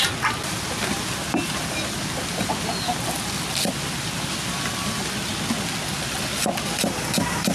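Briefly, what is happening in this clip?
Green onions being swished and rinsed in water, splashing.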